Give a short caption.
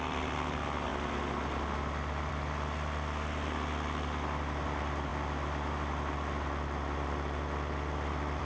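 Paramotor engine and propeller running steadily in flight.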